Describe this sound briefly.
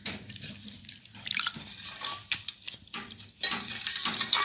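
Broken terracotta clay pot shards being rubbed and rinsed by hand in a steel basin of water: irregular splashing and dripping, with light clinks of clay against the metal.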